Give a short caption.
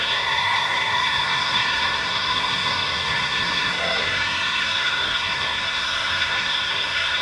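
Home-built epoxy-granite CNC mill cutting 440C stainless steel with a small end mill.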